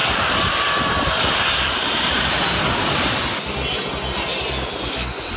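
Jet airliner engines on low landing approach, a loud steady rush with a high whine. First comes a four-engine Boeing 747, then, after an abrupt change about three and a half seconds in, an MD-80-series twin-jet whose whine falls slightly in pitch.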